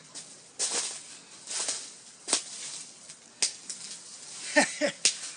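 A largemouth bass is hauled in by hand on a fishing line and landed: a handful of short, sharp splashing and rustling noises spaced about a second apart as the fish comes out of the water and onto dry leaves. Near the end comes a man's short exclamation, the loudest sound.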